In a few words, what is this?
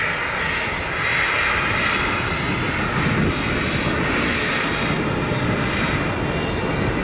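jet engine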